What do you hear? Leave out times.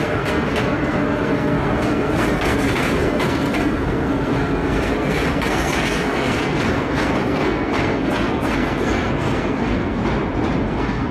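Vintage New York City subway train running on the tracks: a continuous rumble, with the wheels clicking over rail joints again and again.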